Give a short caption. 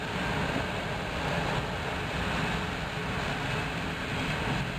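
Passenger coaches of a train hauled by an electric locomotive rolling steadily past, with the continuous rumble and clatter of wheels on rail.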